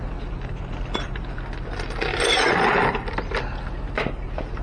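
Steel bolts and brackets clinking against each other in a plastic bucket as they are washed in rinse water after an acid dip. There are a few light clinks and one louder swishing rattle about halfway through.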